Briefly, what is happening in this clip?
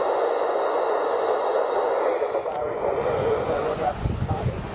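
Steady hiss of an open FM receiver on 439.000 MHz coming through a 70 cm transceiver's small speaker.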